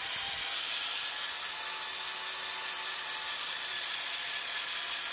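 DeWalt drill running at low speed, its black oxide bit cutting into half-inch steel to start a hole. A steady grinding hiss with no break.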